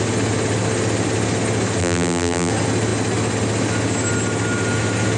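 A King Long tour coach idling, a loud, steady low engine drone.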